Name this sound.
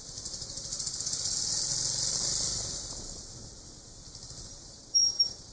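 hiss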